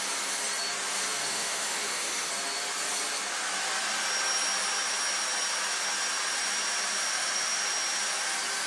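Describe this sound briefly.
Table saw running as a 15 mm OSB panel is pushed through it, a steady even noise.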